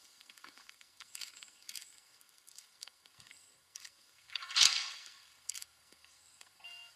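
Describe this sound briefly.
Scattered light crunches of a horse's hooves and people's feet on a wood-chip ground.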